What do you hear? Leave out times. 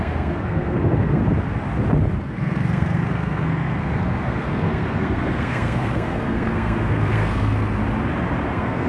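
Steady road traffic noise: cars passing on a busy multi-lane road, a continuous rush of tyres with a low engine rumble.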